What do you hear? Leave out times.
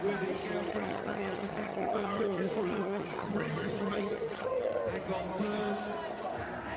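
Several voices talking over one another in a busy outdoor crowd, with a steady low hum underneath.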